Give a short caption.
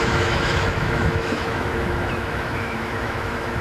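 Italian FS electric locomotive running on its own as it moves away over the station tracks: wheel and rail noise with a steady humming tone, gradually fading as it recedes.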